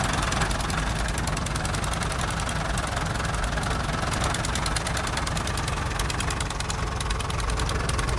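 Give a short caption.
Someca SOM 40 tractor engine running steadily with an even knocking beat, turning the belt that drives a threshing machine.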